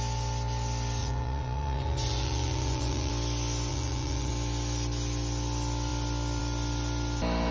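Compressed-air gravity-feed spray gun hissing as it sprays paint, over a steady electric motor hum. The spray hiss stops for under a second about a second in, then resumes.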